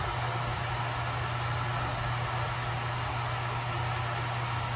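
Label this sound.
hair dryer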